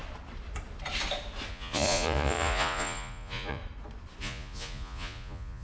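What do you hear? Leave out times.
Hand tools clinking and knocking on metal under a car as its front suspension is worked on. The knocks come irregularly.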